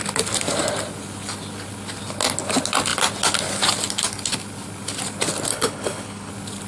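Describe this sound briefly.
Small craft scissors snipping and cutting through thin white card, with the card rustling as it is handled and turned, and a quick run of snips late on.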